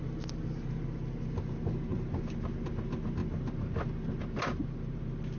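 Honda steering wheel being rocked by hand and worked off its steering shaft after the centre nut has been removed: scattered clicks and knocks of the wheel hub shifting, the loudest near four and a half seconds in, over a steady low hum.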